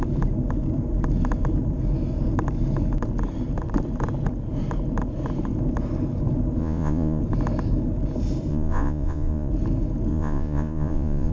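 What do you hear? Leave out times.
Riding noise from a Scott X40 cross-country mountain bike rolling along a tarmac lane: a steady low rumble of wind on the microphone and tyres on the road, with frequent small clicks and rattles throughout.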